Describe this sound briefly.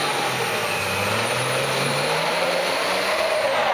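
4x4 off-road vehicle engine ticking over with a few short throttle blips.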